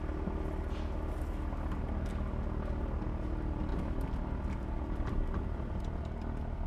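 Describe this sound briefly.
An engine running steadily at idle, with a few light clicks over it.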